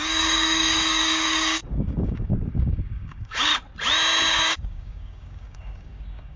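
Porter-Cable cordless drill/driver spinning up and running steadily as a seat slat is fastened to the wooden chair frame. There is one run of nearly two seconds, a low rumble of handling after it, then a brief burst and a shorter run about three and a half seconds in.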